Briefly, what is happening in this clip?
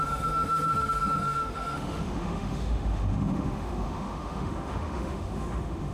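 Tram running along its rails: a steady rumble of wheels and running gear.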